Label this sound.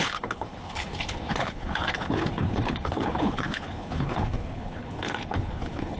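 drill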